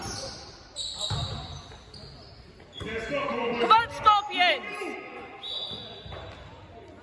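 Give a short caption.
A basketball being dribbled on a wooden sports-hall floor, with players' shoes squeaking and voices calling out, all echoing in a large hall.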